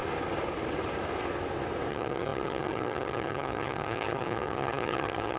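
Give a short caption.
Rhaetian Railway 'Capricorn' electric train sets rolling steadily at low speed across a stone viaduct: a continuous rumble with a steady hum of several pitches.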